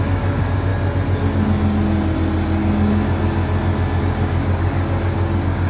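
Crane engine running steadily, a low even drone, as the crane holds its lifting slings taut around a narrowboat's hull.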